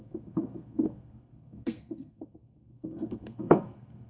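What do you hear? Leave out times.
Small metal clicks and scrapes of a screwdriver working the post screws of a rebuildable dripping atomizer while its coil's wire leads are handled.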